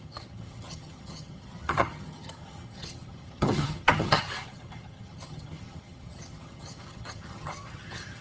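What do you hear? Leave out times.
Fabric scissors snipping, trimming the seam allowance and cutting the corners diagonally on a sewn fabric pocket. The snips are scattered and spaced apart.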